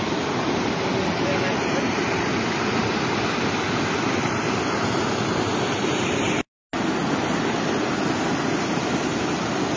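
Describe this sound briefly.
Swollen river floodwater pouring over a concrete weir: a loud, steady rush of churning white water.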